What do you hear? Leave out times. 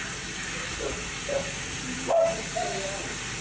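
Kitchen faucet spray running steadily into a sink and over a wet monkey, a continuous hiss of water.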